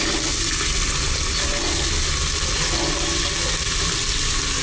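Hot oil sizzling steadily in a pan as finely chopped red onions are added to it by hand.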